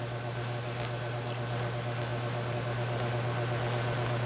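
A loud, steady low hum with no words over it, and a faint thin higher tone alongside.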